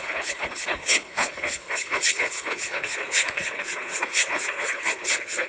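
Steam locomotive chuffing at a steady rhythm, about four beats a second, over a continuous hiss.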